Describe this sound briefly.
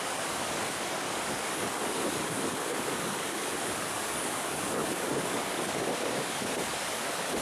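Sea surf and gusting wind on the microphone, a steady rushing noise.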